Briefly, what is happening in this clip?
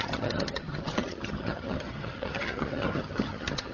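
Mountain bike rolling down a rough dirt trail: steady tyre noise on the ground with many small rattles and knocks from the bike over bumps.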